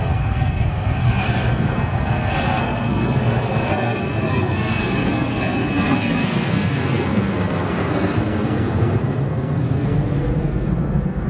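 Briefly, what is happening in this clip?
Twin-engine narrow-body jet airliner climbing out at takeoff thrust and passing overhead.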